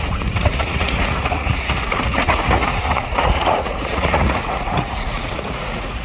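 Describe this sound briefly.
Wind rushing over the microphone as a mountain bike descends a dry dirt and gravel trail at speed, with tyre noise on the loose surface and quick rattling clicks from the bike and stones.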